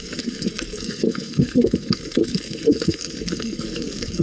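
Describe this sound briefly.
Underwater sound picked up by a submerged camera over a coral reef: muffled water movement against the camera with a steady crackle of small clicks.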